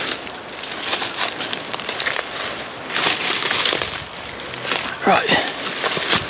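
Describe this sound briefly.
Irregular footsteps and rustling as someone pushes on foot through forest undergrowth, leaf litter crackling and branches brushing past.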